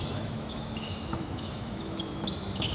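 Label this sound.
volleyball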